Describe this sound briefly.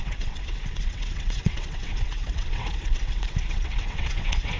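Wind rumbling on the microphone of a camera riding on a harness-racing sulky, over the hoofbeats of the Standardbred horse pulling it at speed on a dirt track, with a steady hiss.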